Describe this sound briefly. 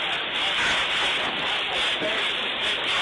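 A burning timber building being doused by a fire hose: a steady, loud rushing noise of water spray and flames with no pauses.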